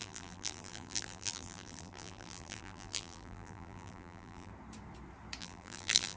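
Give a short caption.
Light clicks and soft crinkling of plastic food pouches being handled while toppings are placed into a bowl of cold soba with chopsticks.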